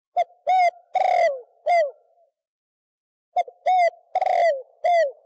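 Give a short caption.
Spotted dove (bato-bato) cooing.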